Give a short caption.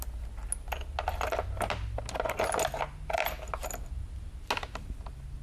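Steel roller chain and loose metal parts clinking and rattling in irregular bursts as they are dug out of scrap bins.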